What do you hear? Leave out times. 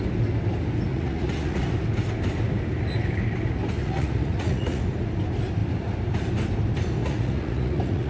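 Freight train's covered hopper wagons rolling past: a steady rumble of steel wheels on the rails, with scattered clicks and knocks from the wheels and couplings.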